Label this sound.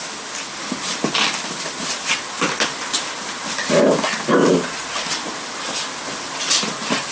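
dog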